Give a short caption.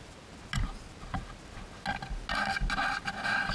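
Baby striped skunks nosing and pawing right at the camera, rubbing and scraping against it with irregular knocks.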